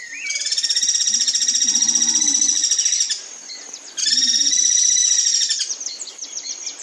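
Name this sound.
guira cuckoo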